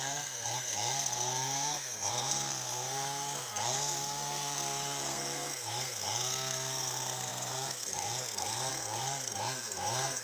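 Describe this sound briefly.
Two-stroke chainsaw cutting a log.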